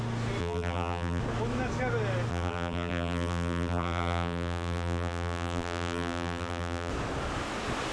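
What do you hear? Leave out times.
Motorboat underway at speed: wind buffets the microphone over the rush of water along the hull, with the engine's steady low hum underneath.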